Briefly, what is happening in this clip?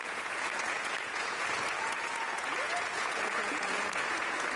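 Large audience applauding steadily, dense clapping throughout.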